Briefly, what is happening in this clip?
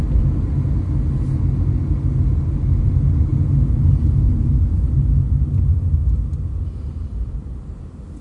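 Steady low road and engine rumble of a moving car, heard from inside the cabin.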